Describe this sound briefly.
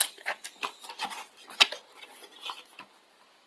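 Packaging of a smart-band box being opened and handled.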